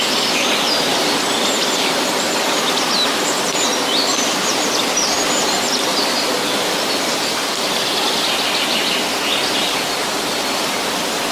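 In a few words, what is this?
birds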